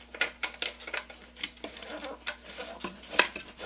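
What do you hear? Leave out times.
Irregular metallic clicks, clinks and knocks as a Black & Decker router's metal base and motor housing are handled and turned.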